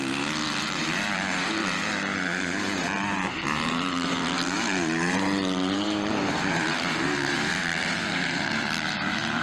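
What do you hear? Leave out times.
Motocross bike engines racing on a dirt track, revving up and down through the corners and jumps, their pitch rising and falling over and over.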